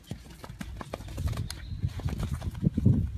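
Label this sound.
horse hooves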